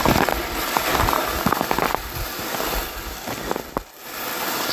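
Snow crunching under footsteps: a quick run of crunches in the first two seconds, then fainter.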